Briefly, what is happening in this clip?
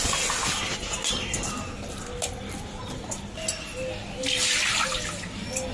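Metal spatula scraping and clinking against a metal wok and a steel plate as a cooked vegetable curry is served out.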